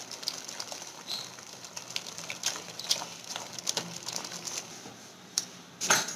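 Thick urad dal batter being beaten by hand against a steel bowl, in one direction: a wet, crackly slapping with many small irregular clicks and splats. One brief louder knock near the end.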